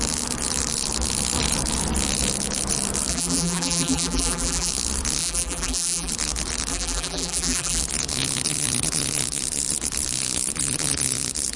The sound of a fly upside down, sort of dying on my kitchen table. Recorded by me on a Tascam DR-05.
die, dies, flies, fly, meurre, mourir, wing